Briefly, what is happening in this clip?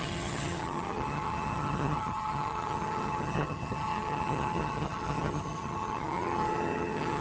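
Steady drone of a pressure-washing rig's engine running, with the hiss of the spray wand wetting the tile roof.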